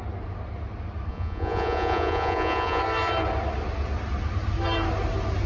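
Diesel locomotive air horn sounding as the train approaches, a multi-note chord blown long, then briefly, then long again, the closing pattern of a grade-crossing signal. A low rumble runs underneath.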